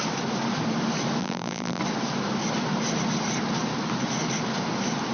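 Pencil writing on paper: faint, short scratching strokes as letters are drawn, over a steady low room hum.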